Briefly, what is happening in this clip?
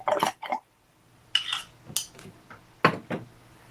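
Water bubbling through a glass percolator bong as a long hit is drawn through it.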